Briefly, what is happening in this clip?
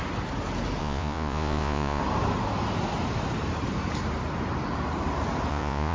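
Kawasaki KLX250's single-cylinder four-stroke engine, fitted with an FMF Powerbomb header, running steadily at idle.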